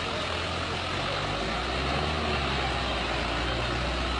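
Tractor's diesel engine running steadily as the tractor wades through deep water; its low note drops about one and a half seconds in. A steady hiss sits underneath.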